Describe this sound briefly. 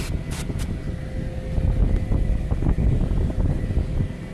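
Aerosol spray can squirted through a straw in short hissing bursts.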